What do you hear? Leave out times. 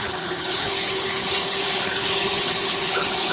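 Small quadcopter drone hovering close overhead, its propellers giving a steady high-pitched whine that wavers slightly in pitch.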